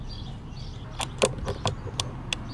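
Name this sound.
wrench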